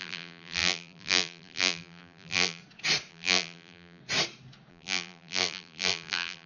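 Aerosol spray paint can hissing in about fifteen short bursts, roughly two a second, as black paint is dusted on in light passes around the edges of a small badge.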